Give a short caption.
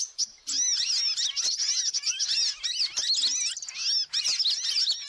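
Sunbirds chirping and twittering in fast, high-pitched runs, almost without pause. It is a recording played as a lure to call wild sunbirds in.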